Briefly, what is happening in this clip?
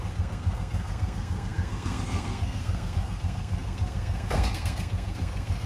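Heavy diesel engine of earthmoving equipment running steadily with a low, pulsing note.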